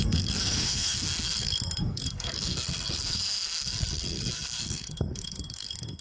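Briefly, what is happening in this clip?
Spinning fishing reel's drag clicking in a fast, continuous ratchet as line is pulled from the spool by a hooked carp.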